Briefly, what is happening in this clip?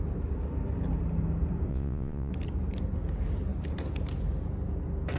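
Hands handling a plastic bubble mailer and a paper shipping label being peeled from its backing: scattered small crinkles and clicks.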